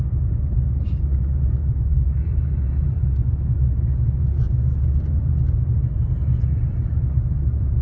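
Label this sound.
car interior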